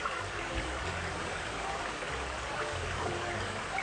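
Running water splashing steadily, starting abruptly just after a brief drop-out at the very beginning.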